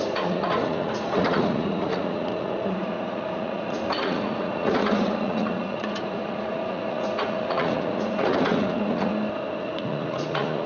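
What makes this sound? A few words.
machine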